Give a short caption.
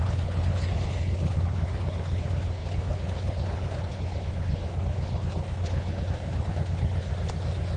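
Engine of the vehicle towing a brush-laden cart, idling steadily with an even, fast low throb.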